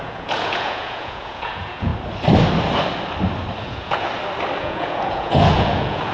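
Irregular thumps and knocks from an ice hockey game echoing around the rink, the loudest about two seconds in and again about five seconds in, the kind of sound made by the puck, sticks and players hitting the boards.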